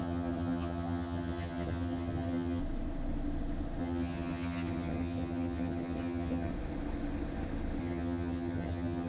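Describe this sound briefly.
Mercedes-Benz Citaro G C2 articulated bus idling at a standstill with a steady engine hum.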